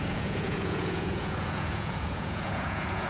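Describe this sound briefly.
Airbus A320's twin jet engines running at high power on the landing rollout, plausibly reverse thrust as the jet brakes with its spoilers up.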